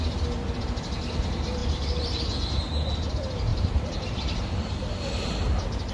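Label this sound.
birds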